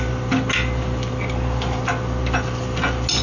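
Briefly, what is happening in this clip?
Scattered sharp metal clinks and clanks as a hand-chain hoist is worked and a cast cement mixer yoke with its ring gear is eased into place, over a steady low electrical hum.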